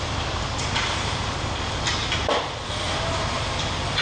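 Ice hockey play on a rink: a steady low rumble, a few light clicks of sticks and skates, and one sharp bang with a short ring about two and a half seconds in.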